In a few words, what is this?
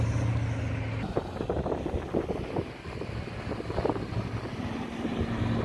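car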